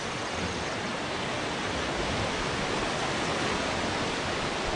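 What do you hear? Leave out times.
Sea surf breaking on a sandy beach.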